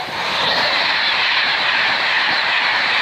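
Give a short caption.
Class 390 Pendolino electric express train sounding its horn.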